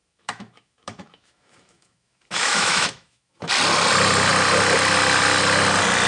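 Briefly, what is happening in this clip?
Hyper Tough 20V cordless reciprocating saw with its stock wood blade cutting through a 2x4, the motor running steadily as the blade saws through the wood.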